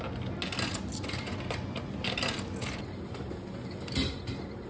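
Coins dropping into the coin slot of a convenience-store multifunction copier, then the copier's mechanism clicking and whirring as printed sheets feed out into the tray, with a sharper clack about four seconds in.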